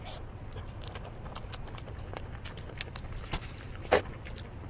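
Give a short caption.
Close-up chewing and wet mouth clicks of someone eating masala-coated boiled eggs.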